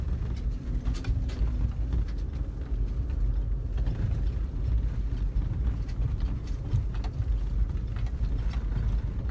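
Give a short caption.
Vehicle driving slowly over a snowy track, heard from inside the cab: a steady low engine rumble with scattered short clicks and rattles.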